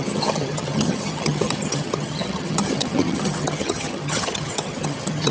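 Scattered sharp clicks and crackles of twigs and leaves as macaques move and feed in a tree.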